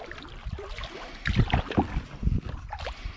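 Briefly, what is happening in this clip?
Canoe paddle strokes: the blades dip and pull through calm creek water with irregular splashes and drips.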